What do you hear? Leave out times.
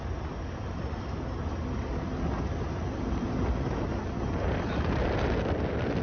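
Polaris RZR side-by-side driving on a dirt track.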